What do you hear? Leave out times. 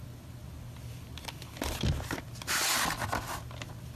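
VHS cassette being slid out of its cardboard sleeve and handled.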